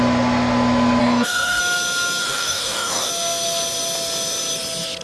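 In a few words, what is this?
PVC pipe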